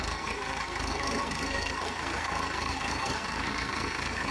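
Tractor diesel engine running steadily under load as the tractor's rear tyres dig through deep loose sand.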